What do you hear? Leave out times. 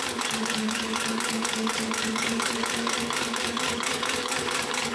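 Hightex 7273ECO heavy-duty sewing machine stitching continuously through several layers of thick lifting-sling webbing. It keeps a rapid, even stitch rhythm over the hum of its motor, with no pauses.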